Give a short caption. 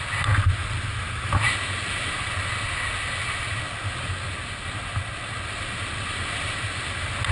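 Wind rushing over the camera's microphone in paraglider flight: a steady low rumble and hiss that swells now and then, with a few sharp knocks.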